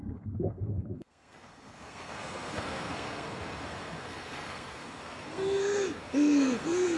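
Low underwater bubbling and gurgling that cuts off suddenly, then ocean waves washing in a steady swelling hiss. About five and a half seconds in, a voice gasps for breath in several short, quick gasps, as if coming up from under water.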